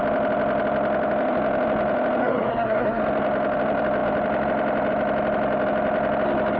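Small motor scooter engine idling steadily, with an even, unchanging hum.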